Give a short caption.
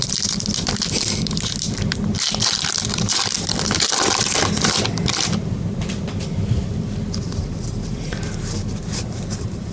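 Foil wrapper of a Magic.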